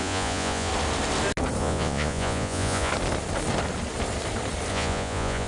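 Wind rumbling on the microphone over the steady rush of a boat moving through water. The sound cuts out for an instant about a second in, then carries on.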